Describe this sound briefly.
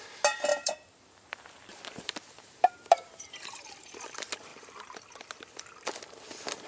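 Stainless steel camping pot and folding steel twig stove clanking as the pot is handled and set on the stove.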